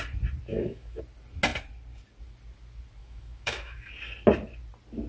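A few sharp clicks and knocks, about four in all, spread through a quiet stretch, as a tape measure is handled and set down on a laminate countertop.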